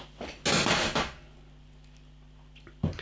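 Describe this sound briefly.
A freshly opened glass bottle of bottle-conditioned ale fizzing as its foam rises up the neck.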